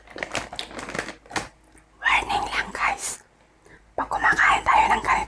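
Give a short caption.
Close-miked crunching and chewing of Chicharron ni Mang Juan snack pieces, a string of short crisp crunches.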